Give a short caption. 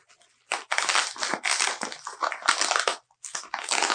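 Packing tape being peeled off a bubble-wrapped package, the tape and plastic wrap crackling and crinkling in two long spells.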